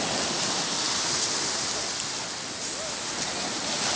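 Small waves breaking and washing up the beach, a steady rushing noise.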